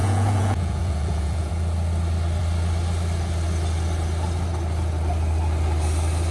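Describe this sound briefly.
Heavy diesel engine of earthmoving machinery running steadily with a deep hum. Its tone and level jump abruptly a few times.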